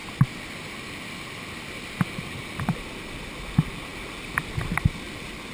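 Steady rush of a waterfall, broken by several sharp knocks, the loudest about half a second in and a quick cluster near the end.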